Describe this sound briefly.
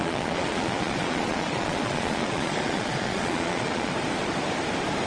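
A small woodland waterfall cascading down rock ledges into a brook that rushes over stones: a steady rush of falling and splashing water.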